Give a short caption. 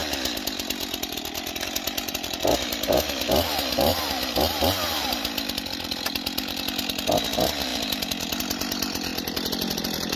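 Brand-new STIHL MS 251 two-stroke chainsaw running just after its first start. It idles steadily between short throttle blips that rev it up and back down.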